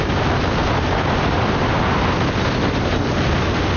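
Harley-Davidson V-twin motorcycle underway, a steady low engine rumble under heavy wind rush on the microphone.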